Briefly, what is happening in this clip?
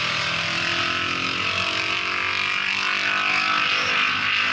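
Several racing cars' engines running together on the oval, many pitches rising and falling at once.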